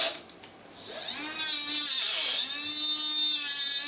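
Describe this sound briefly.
Milwaukee M12 2522-20 3-inch cordless cutoff saw with a half-worn carborundum abrasive wheel cutting through steel threaded rod.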